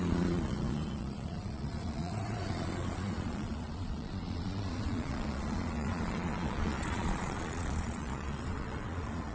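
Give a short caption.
Road traffic passing on a busy road: motorcycles and cars driving by, a steady mix of engine hum and tyre noise, with single engines rising and fading as they pass.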